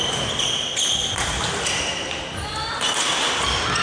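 Badminton rally in a gymnasium: sharp racket hits on the shuttlecock, two of them about a second and a half apart, with sneakers squeaking on the wooden court floor between them, over a murmur of voices in the hall.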